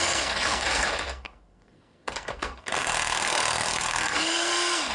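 Cordless DeWalt 20V impact wrench hammering loose the head bolts on a Honda K20 cylinder head. It runs in two long bursts, separated by a short pause with a couple of quick blips, and the pitch drops at the end of the second burst as the bolt spins free.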